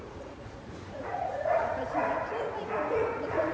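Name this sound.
dog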